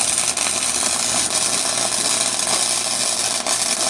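Budget flux-core wire-feed welder's arc crackling steadily as a bead is laid on thin steel exhaust tubing, the welder turned up high.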